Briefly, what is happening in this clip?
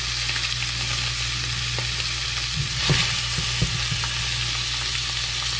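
Blackened fish fillets frying steadily in hot oil in a cast-iron skillet, an even sizzle.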